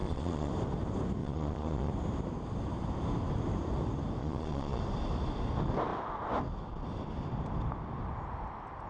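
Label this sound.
wind noise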